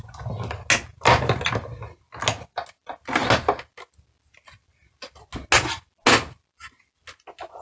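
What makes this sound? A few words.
die-cutting machine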